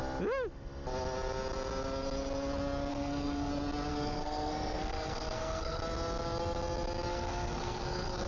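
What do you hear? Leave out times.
Kawasaki Ninja 150 RR two-stroke single engine running under throttle on the road.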